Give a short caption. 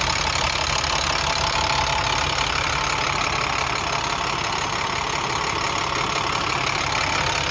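2008 MaxxForce DT466 inline-six turbo diesel engine idling steadily.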